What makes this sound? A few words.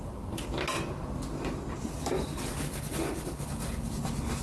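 click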